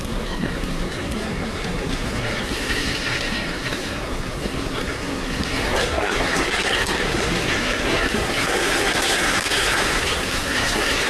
Amble Pier, Morpeth, UK - pattering waves ... up ..? and back ..?
Amble pier ... pattering waves ... waves producing a skipping effect by lapping metal stancheons that separate the main stream from a lagoon ... recorded using a parabolic reflector ...